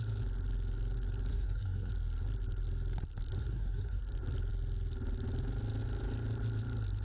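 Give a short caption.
Off-road motorcycle engine running and revving while riding a dirt track, picked up by a camera mounted on the bike, with a heavy low rumble throughout.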